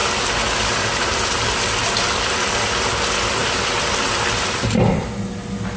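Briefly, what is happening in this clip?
Chicken and onions sizzling in a pot, a steady hiss.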